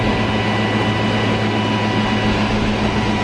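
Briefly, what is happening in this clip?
Fire engine pump running with a steady low hum, under the hiss of a fire hose spraying water.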